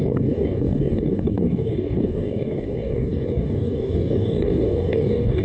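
250 cc motorcycle riding at low speed in traffic: a steady low rumble from the engine and road, picked up by the onboard camera's microphone.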